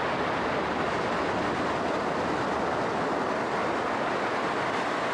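Small waves washing onto a sandy shore: a steady, even hiss of surf.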